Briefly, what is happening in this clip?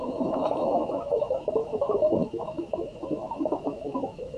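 Muffled underwater ambience picked up by a submerged camera: irregular crackling and rustling with many small clicks, over a steady high whine.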